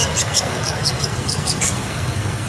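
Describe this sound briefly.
Domestic canaries chirping: scattered faint short calls.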